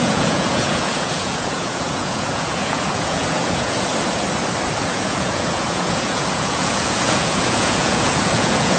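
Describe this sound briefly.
Sea surf breaking and washing over a rocky shore.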